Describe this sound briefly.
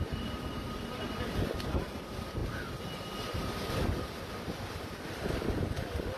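Hurricane wind and heavy rain rushing against the microphone, a steady noise with a few sharp knocks.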